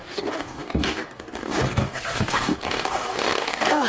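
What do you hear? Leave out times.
Styrofoam packing squeaking and scraping against a cardboard box as it is pulled off.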